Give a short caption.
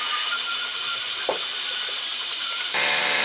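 Mini metal lathe running while a 3.25 mm twist drill in the tailstock chuck drills the tapping hole for an M4 thread into a spinning brass piston blank, a steady hiss of motor and cut.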